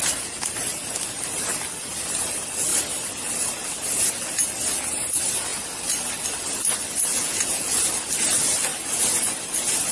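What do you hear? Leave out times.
Body-worn camera rubbing against the wearer's clothing and gear as he walks: a steady rustling hiss broken by frequent irregular footfalls and small knocks.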